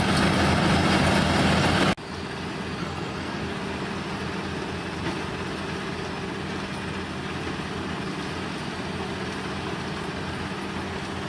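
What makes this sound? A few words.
rock crusher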